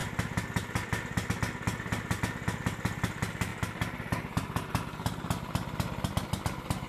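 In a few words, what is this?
stationary engine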